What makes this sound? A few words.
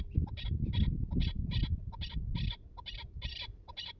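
partridge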